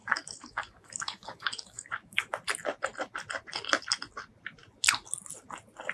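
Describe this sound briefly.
Close-miked biting and chewing of a boiled okra pod: a quick, uneven run of sharp, wet mouth clicks and smacks.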